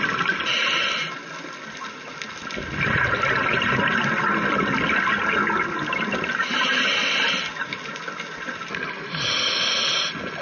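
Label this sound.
scuba bubbles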